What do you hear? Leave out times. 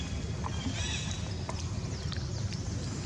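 Outdoor ambience: a steady low rumble of wind on the microphone.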